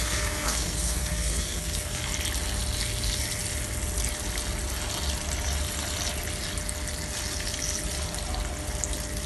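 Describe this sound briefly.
Water pouring from a watering can onto a compost pile, a steady sprinkling and trickling, over a low rumble.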